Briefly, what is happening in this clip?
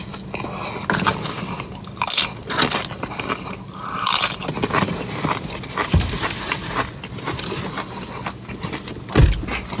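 A person eating close to the microphone: chewing and crunching mouthfuls of food, with a few louder sharp clicks.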